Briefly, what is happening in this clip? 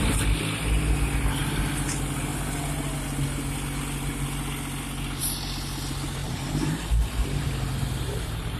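John Deere 5042D tractor's diesel engine running while the tractor is bogged with its rear wheel sunk in paddy-field mud.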